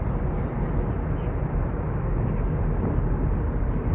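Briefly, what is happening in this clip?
Steady low engine rumble from a harbour tug and a container ship passing close.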